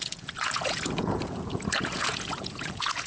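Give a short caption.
Water splashing and sloshing in irregular bursts as raw pig lungs are washed by hand in lake water.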